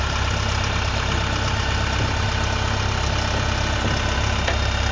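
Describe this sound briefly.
Diesel engine of a horizontal directional drill running steadily with a deep rumble.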